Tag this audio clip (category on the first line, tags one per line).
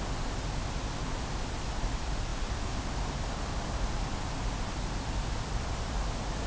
Soundscapes > Nature
Dendrophone
field-recording
data-to-sound
artistic-intervention
natural-soundscape